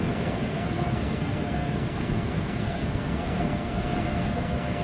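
Cabin noise inside an ЭП2Д electric multiple unit: a steady low rumble with a faint hum that comes and goes.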